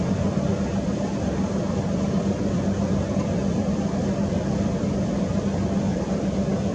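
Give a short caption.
A steady low machine hum over even noise.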